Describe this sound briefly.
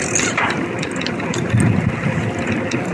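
A bicycle being ridden: a steady rolling noise from the tyres and drivetrain, with scattered rattles and clicks.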